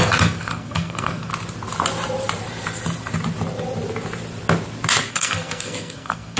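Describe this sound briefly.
Plastic housing of a Philips Norelco 7810XL electric shaver being pried apart by hand, its snap-fit clips and shell giving an irregular series of sharp clicks and snaps.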